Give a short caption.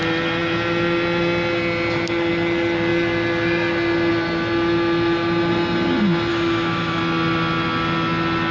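Small fuel-burning propeller engine of a remote-controlled blimp running at a steady pitch, a droning hum that grows louder as the airship comes nearer overhead. A few brief falling-pitch sounds cut in over the drone.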